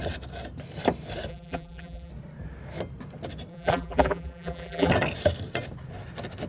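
VW Golf 5 fuel-pump plastic locking ring being worked loose and lifted off the tank flange by hand: irregular scrapes, rubs and clacks of plastic, with the busiest stretch about four and a half seconds in.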